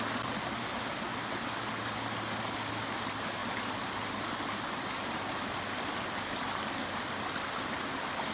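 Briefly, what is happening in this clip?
Small hillside stream rushing and splashing steadily as it cascades over a stepped bed of flat rocks.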